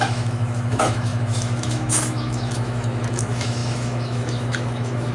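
Close-up eating sounds: soft chewing and small wet mouth clicks, with a sharper click about a second in and a short hiss a little after two seconds, over a steady low hum.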